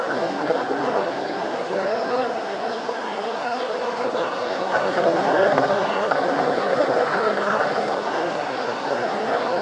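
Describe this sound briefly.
Frogs calling in a steady, dense chorus, with short higher calls here and there.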